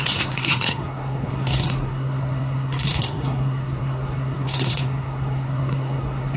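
Short bursts of rapid ratchet-wrench clicking, four or five of them a second or so apart, from a bicycle being repaired, over a steady low hum.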